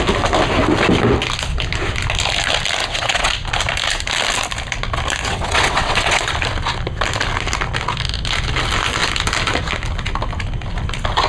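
Crinkling and tearing of a Heroclix figure pack's wrapping as it is opened by hand, with a few sharp, louder crackles about half a second in.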